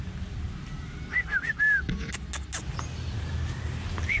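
A person whistling short notes to call a dog: a few gliding whistles about a second in, a few sharp clicks, then a quick run of about six short whistles near the end.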